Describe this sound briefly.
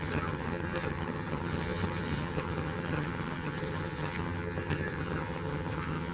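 Footsteps on a paved path over a steady hum of outdoor background noise.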